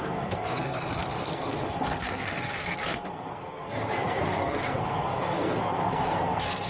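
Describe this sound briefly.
Wood lathe running with a steady whine while a turning chisel scrapes and cuts a spinning sono (Indonesian rosewood) spindle, the cutting rising and falling in repeated louder scraping bursts.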